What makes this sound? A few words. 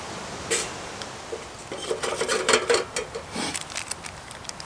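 kindling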